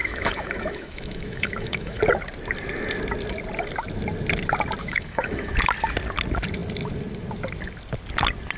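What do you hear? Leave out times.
Water sloshing and splashing around a GoPro in its waterproof housing as it moves at and just below the surface while snorkelling.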